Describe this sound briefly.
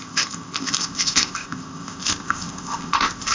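Clear slime being stretched and squeezed by hand, giving irregular small crackles and pops. Later, slime cubes are handled in a plastic ice-cube tray, with a few louder sharp clicks.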